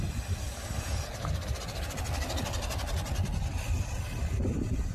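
The electric motor of a radio-controlled model runs with a faint high whine, over a low, uneven rumble. A hiss rises and falls in the middle.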